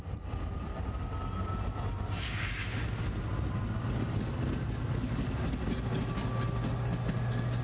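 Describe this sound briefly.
NJ Transit commuter train of multilevel coaches rolling past, a steady heavy rumble of wheels on rail.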